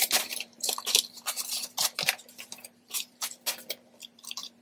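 Paper banknotes rustling and flicking as they are counted and sorted by hand: a run of short, crisp rustles, quick and close together at first, then sparser toward the end.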